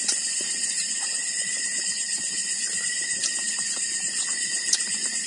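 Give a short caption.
A steady high-pitched chorus of night insects, with a few light clicks and taps from eating at the table.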